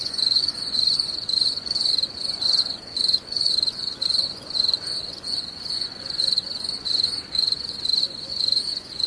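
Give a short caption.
Insects chirping in a steady, high-pitched, evenly pulsing rhythm, like crickets.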